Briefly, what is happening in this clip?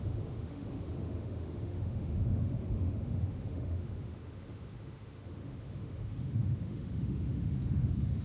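Rolling thunder over steady rain.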